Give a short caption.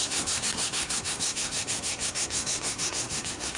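Fine (120-grit) sandpaper rubbed by hand in quick, even back-and-forth strokes over a metal small-block Chevy roller rocker arm held in a vise, smoothing out the deep scratches left by coarser 80-grit paper.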